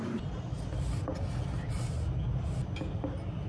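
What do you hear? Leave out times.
Small kitchen knife slicing strawberries on a cutting board, with light clicks and taps of the blade on the board.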